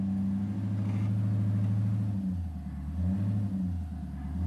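Sixth-generation Chevrolet Camaro's V8 running at low revs as the car creeps along at walking pace. The engine note drops about halfway through, wavers, and rises again near the end.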